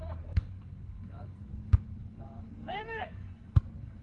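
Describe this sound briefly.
A volleyball being struck by players' hands and forearms during a rally.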